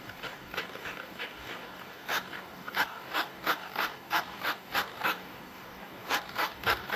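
A run of short, sharp, scratchy clicks, about three a second, with a brief pause about five and a half seconds in before they resume.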